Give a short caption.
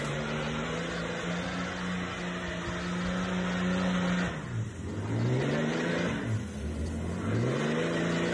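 Cummins turbo-diesel engine of a Ram pickup pulling under load while towing a camper.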